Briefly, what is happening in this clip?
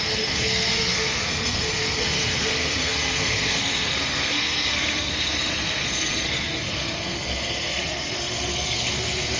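SBB Re 460 electric locomotive in its original, unmodernised form accelerating away.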